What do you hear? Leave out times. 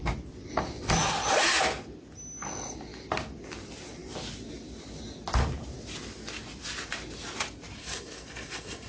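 Plastic clicks, taps and rubbing from handling a Renault Megane II steering column switch and airbag clock spring assembly.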